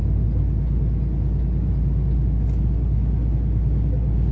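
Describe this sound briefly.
Kenworth semi truck on the road: a steady low engine drone with road noise.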